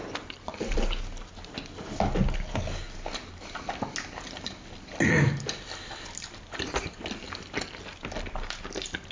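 Close-up chewing and biting sounds of people eating by hand, with many small mouth clicks and smacks, and one louder short sound about four and a half seconds in.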